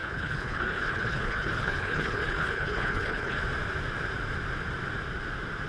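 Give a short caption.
Steady riding noise from a moving bike: wind rushing over the microphone with road rumble underneath.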